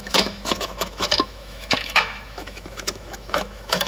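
Plastic snap-on covers of Victron Lynx Power In distribution boards being pried loose with a flat screwdriver and slid off: a dozen or so irregular, sharp plastic clicks and knocks, the loudest about half a second in.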